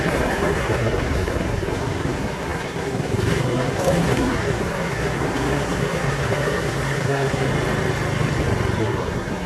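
Small motor scooter engine running at low road speed, a steady low hum over road and air noise, fading away near the end as the scooter slows to a stop.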